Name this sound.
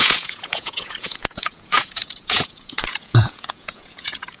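bamboo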